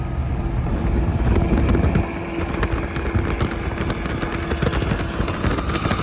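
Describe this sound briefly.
Supercharged Chevrolet Camaro ZL1 and the camera car accelerating hard side by side on a highway, engine note climbing through the revs over heavy wind and road noise.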